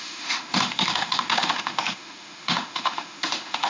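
Typing on a computer keyboard: a quick run of keystrokes about a second in, a short pause, then another run of keystrokes.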